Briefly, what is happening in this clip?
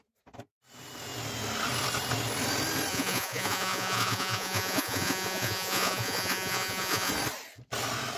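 Handheld rotary tool with an abrasive stone bit grinding a wooden knife handle, a high whine that wavers in pitch. It comes in several stretches, broken by short gaps.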